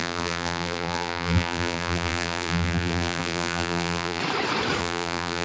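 Water jets of the Turia Fountain splashing and pouring into its stone basin, a steady rushing spatter. Brief low thumps on the microphone come about one and a half and two and a half seconds in.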